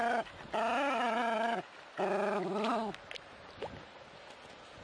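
Dog whining in three long, drawn-out cries with a wavering pitch, the first already under way at the start and the last ending about three seconds in; a few faint clicks follow.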